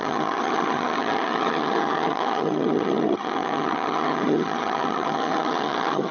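Embraer ERJ175 airliner's GE CF34 turbofan engines running steadily with a high whine while the jet is pushed back by a tug.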